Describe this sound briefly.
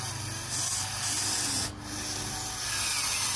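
Electric motors and gearboxes of a Huina 1580 RC excavator whirring as the boom, arm and bucket move, the whine rising and falling as each function starts and stops.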